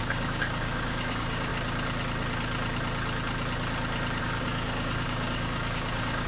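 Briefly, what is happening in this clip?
Kubota diesel engine idling steadily.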